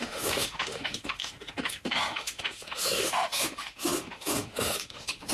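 Noodles being slurped from a bowl of soup: a quick, irregular series of short wet sucking slurps, several a second, with mouth and chewing noises between them.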